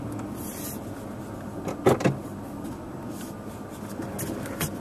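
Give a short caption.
Steady background rumble and hiss, broken by scattered sharp clicks and a few louder knocks, about four over the span: handling noise as the camera is turned.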